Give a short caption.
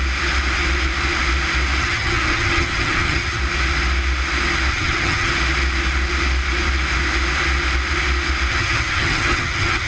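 Small propeller airplane in flight: a steady, loud drone of engine and propeller with rushing air, unchanging throughout.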